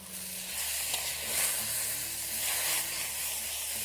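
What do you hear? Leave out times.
Water spinach (kangkung) stir-frying in a pan: continuous sizzling as a spatula stirs and tosses the greens, with scraping strokes now and then.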